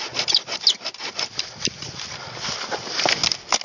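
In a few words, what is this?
saw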